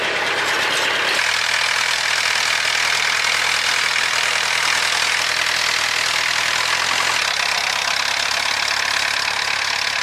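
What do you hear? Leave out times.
McCormick B275 tractor's four-cylinder diesel engine running steadily.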